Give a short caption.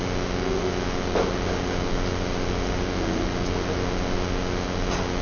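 Steady low room hum under an even hiss, with a few faint knocks.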